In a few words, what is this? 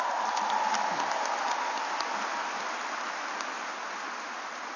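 audience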